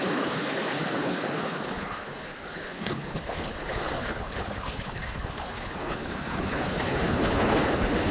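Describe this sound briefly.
Small waves washing onto a sandy beach.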